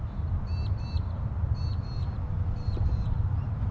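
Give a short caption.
Outdoor ambience.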